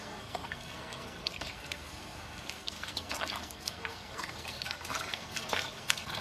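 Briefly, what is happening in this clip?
Water splashing and trickling in a metal basin as hands rub and rinse a whole raw chicken, with many small splashes.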